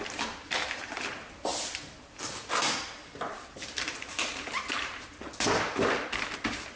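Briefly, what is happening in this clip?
Clear plastic sheeting crinkling and rustling in irregular bursts as it is folded and pulled around a framed canvas painting.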